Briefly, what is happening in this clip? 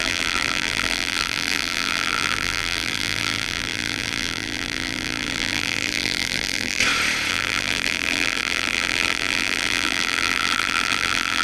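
Polaris Outlaw 525 ATV's KTM-built single-cylinder four-stroke engine running while riding, the revs rising and falling with the throttle.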